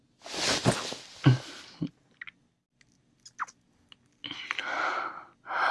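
A man's close-miked breaths on a binaural microphone with small wet mouth clicks and soft kissing sounds. Two longer breaths come near the end.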